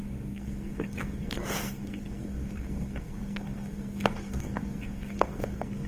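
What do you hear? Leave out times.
Close-up eating sounds of chocolate mousse cake taken from a spoon: soft chewing and biting with scattered short clicks, over a steady low hum.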